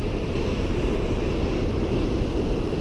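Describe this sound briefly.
Strong sea wind buffeting the microphone over breaking surf, a steady low rumble with no let-up.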